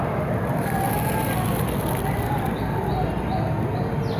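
Steady outdoor background hum typical of distant traffic, with a couple of short high falling chirps.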